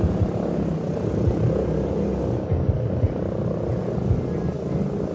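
Small motors running steadily: a sustained mechanical hum holding several pitches at once, with scattered low bumps.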